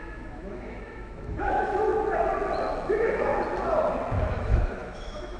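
A basketball coach's raised voice shouting at her players across the court, angry with them, for a few seconds starting about one and a half seconds in.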